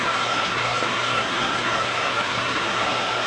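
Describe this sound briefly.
Steady aircraft jet-engine noise: an even hiss with a constant high whine running through it, unchanging throughout.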